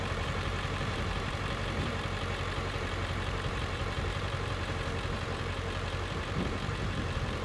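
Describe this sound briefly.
Pickup truck's engine idling steadily.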